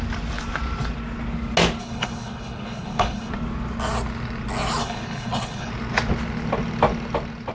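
Spin-dryer basket of an HM107 twin-tub mini washing machine running at speed, spinning out a t-shirt, with a steady motor hum. Scattered clicks and rattles sit over the hum, the loudest a sharp knock about two seconds in.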